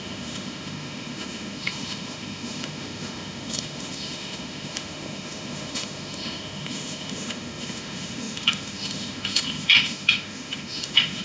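Wet clicks and smacks of blanched moringa leaves being eaten by hand. A few come scattered at first, then several sharp, loud ones bunch together in the last few seconds, over a low steady hum.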